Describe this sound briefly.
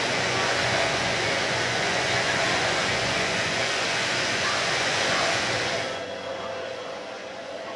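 Soundtrack of a sand-art show.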